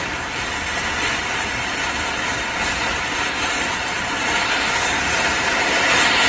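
Monkey Mania Bouncy Beans ground fountain firework spraying sparks with a steady hiss, growing a little louder near the end.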